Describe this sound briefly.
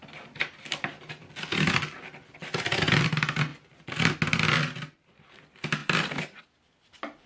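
A cardboard shipping box being opened by hand: a blade scoring along the packing tape, the tape peeling away, and the cardboard flaps scraping and rustling. It comes as a string of short scrapes and taps with a few longer tearing stretches.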